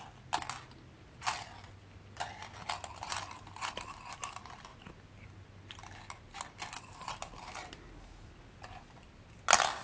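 Light clicks and rattles of plastic coil spring cat toys as a kitten noses and bites at them on a laminate floor. About nine and a half seconds in, a louder clatter as a spring is flicked across the floor.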